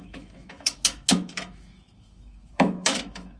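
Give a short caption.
Wrench turning nuts onto the bolts of a blade grinder's steel guard: irregular short clicks and rasps of metal on metal, coming in quick runs.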